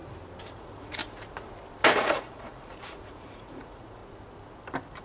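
Small handling sounds of plastic packaging and a model locomotive on a workbench: a few light clicks, with a short scratchy rustle about two seconds in that is the loudest sound.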